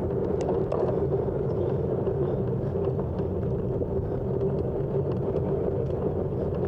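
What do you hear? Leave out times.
Steady rolling noise of a bicycle riding on asphalt.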